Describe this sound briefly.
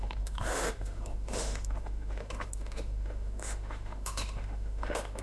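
Close-up eating sounds: spicy black bean noodles slurped and boiled eggs chewed, with chopsticks and a spoon clicking and scraping against the bowl. It runs as a string of short clicks and brief slurps over a steady low hum.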